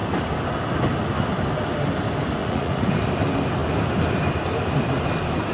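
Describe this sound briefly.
Ordinary passenger train running on the rails, a steady rumble of wheels and carriages.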